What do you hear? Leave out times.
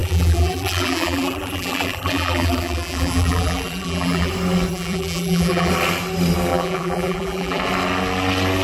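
Blade Fusion 550 electric RC helicopter in flight: motor and main-rotor whine rising and falling in pitch as the throttle and blade pitch change.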